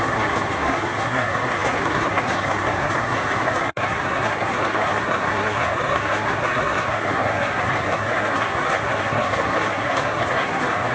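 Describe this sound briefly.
A motor or engine running steadily, with an unchanging hum.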